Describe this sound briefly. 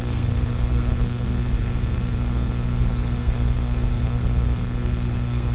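Steady low room hum.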